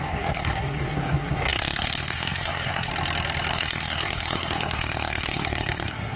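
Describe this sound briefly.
Hanomag Barreiros R-545 tractor's diesel engine running steadily under load as it pulls a mounted plough through the soil.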